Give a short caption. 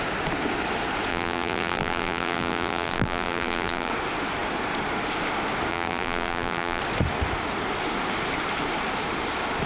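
Whitewater river rapid: loud, steady rush of broken water, with a few brief low bumps.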